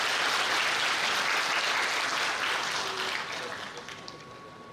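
Audience applauding, loud at first and dying away about four seconds in.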